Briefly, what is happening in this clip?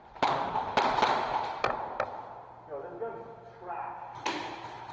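Airsoft guns firing indoors.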